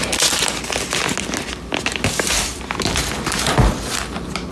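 Crinkly plastic packaging being handled, a run of quick crackles and rustles, busiest in the first second and again near four seconds in.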